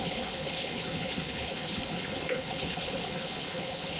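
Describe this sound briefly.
Kitchen faucet running steadily into a stainless steel sink.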